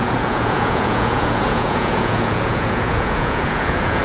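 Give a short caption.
Outdoor street ambience with road traffic noise.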